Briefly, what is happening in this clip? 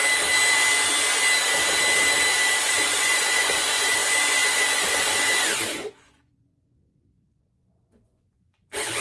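Corded electric drill spinning a stone cylinder hone inside a Mercury 150 outboard block's cylinder, grinding the bore to remove scratches and out-of-round.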